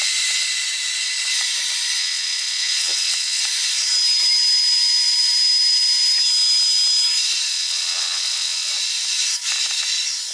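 Electric drill running steadily for about eleven seconds as it drills holes into the wall for wall plugs, a continuous whirring noise with a thin motor whine, cutting off suddenly near the end.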